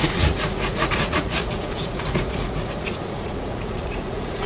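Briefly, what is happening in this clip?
Long kitchen knife sawing through a rack of raw pork spare ribs on a plastic cutting board, cutting through the cartilage rather than bone.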